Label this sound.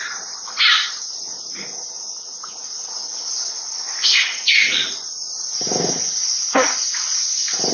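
insects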